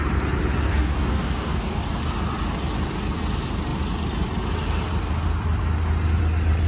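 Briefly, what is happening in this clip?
A vehicle engine idling.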